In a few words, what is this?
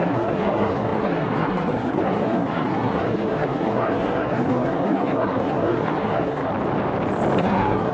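car road noise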